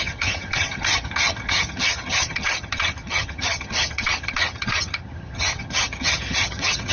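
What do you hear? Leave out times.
Hand trigger spray bottle squirting soapy water onto a rear air suspension bag to show up a leak as bubbles.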